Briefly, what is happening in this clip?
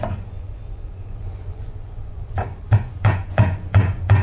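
Curved iron chopping blade striking a wooden cutting board as it cuts barramundi into small pieces.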